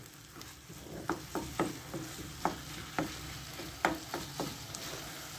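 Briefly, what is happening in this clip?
Minced meat (kefta) and chopped onion frying in a coated pot, stirred and broken up with a wooden spoon as it browns: a steady low sizzle under repeated scrapes and knocks of the spoon against the pot.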